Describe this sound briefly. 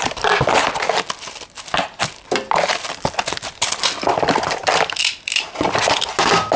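Packaging being unpacked: plastic wrap and paper crinkling and tearing in irregular bursts, with short pauses between.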